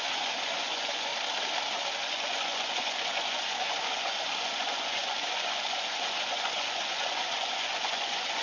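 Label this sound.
running water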